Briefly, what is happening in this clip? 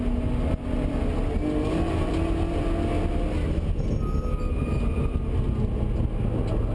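Nissan R32 Skyline GT-R's twin-turbo straight-six heard from inside the cabin under hard driving, the engine note climbing again and again and dropping back as it works up through the gears and lifts for corners, over a heavy low rumble of road and wind noise.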